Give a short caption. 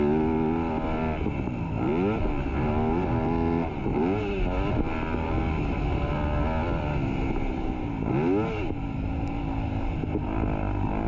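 Motocross bike engine revving hard, its pitch climbing and dropping again and again. It is loud throughout.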